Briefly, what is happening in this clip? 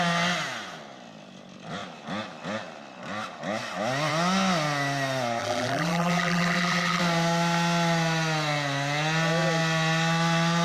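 Husqvarna two-stroke chainsaw at full throttle cutting into an oak trunk, its engine pitch sagging and recovering over and over as the chain, which the owner calls the dullest ever, bites slowly.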